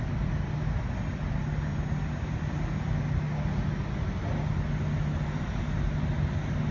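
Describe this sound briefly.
Steady low rumble and hum of jet aircraft on the airport apron, muffled through the terminal window glass, with no change through the whole stretch.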